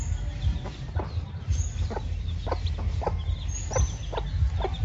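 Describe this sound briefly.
A gamefowl hen clucking in short, repeated calls to her chicks, with a low rumble underneath.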